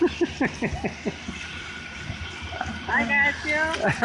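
A person laughing in a quick run of short bursts, then a few spoken words. There is only faint background noise in the pause between.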